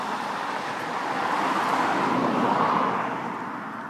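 A car passing by: road noise that swells over about three seconds and then fades away.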